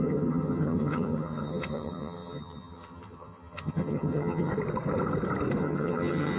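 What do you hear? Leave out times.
Scuba diver breathing through a regulator underwater: a short hiss on each inhalation.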